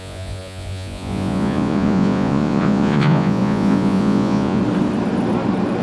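Excavator's diesel engine running steadily at a debris site, coming in louder about a second in. A couple of short sharp knocks sound near the middle.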